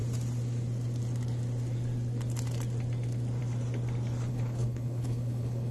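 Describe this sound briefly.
A steady low hum with a few faint clicks; no birdsong is heard.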